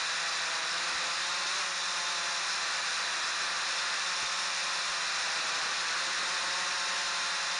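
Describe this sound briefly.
Quadcopter motors and propellers heard up close: a steady whirring whine with a rush of prop wash, its pitch wavering slightly up and down as the motors change speed in flight.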